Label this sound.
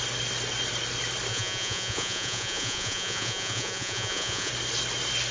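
water tap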